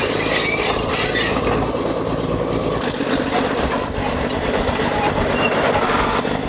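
Old Caterpillar D8 bulldozer running and moving, its diesel engine working under load while the steel tracks clank and squeal. One track is binding up, which the owner puts down to a broken final drive. The engine note changes about two and a half seconds in.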